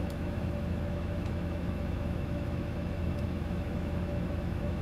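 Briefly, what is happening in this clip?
Steady room tone.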